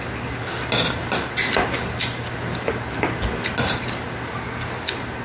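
Metal spoon clinking and scraping against a ceramic bowl while eating: a quick run of sharp clinks in the first half, then a few single clinks.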